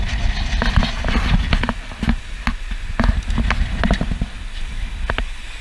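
Lagoon 400 sailing catamaran under way at sea: a low rumble of wind on the microphone with irregular sharp knocks and creaks from the boat, the loudest about a second in.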